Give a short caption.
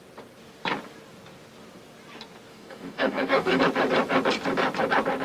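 Seed drill's mechanism worked by hand.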